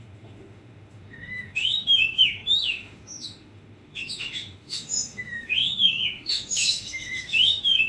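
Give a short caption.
Caged Oriental magpie-robin (kacer) singing in full, loud voice: rapid runs of sharp chirps and whistled notes in bursts, with brief pauses between phrases.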